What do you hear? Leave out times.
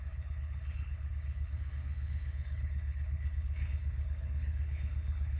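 Diesel locomotives, a Class 57 with its two-stroke EMD engine leading a Class 20, running slowly into the station.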